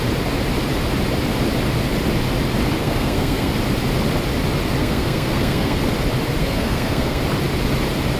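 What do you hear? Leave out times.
Waterfall and rapids over rock: a steady, even rush of water that does not change.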